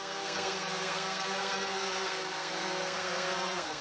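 DJI Mavic 2 quadcopter hovering, its propellers giving a loud, steady whine at an even pitch.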